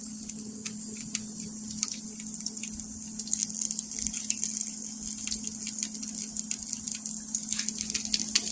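Cornbread patties frying in hot oil in a skillet: a steady sizzle with many small crackles and pops, over a steady low hum. A brief louder noise comes right at the end.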